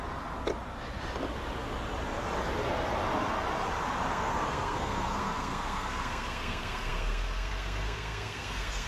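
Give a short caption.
Heavy recovery truck's diesel engine running steadily.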